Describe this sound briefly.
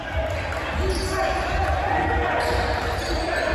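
Basketball being dribbled on a hardwood gym floor during live play, with players' and spectators' voices calling out, all echoing in a large gymnasium.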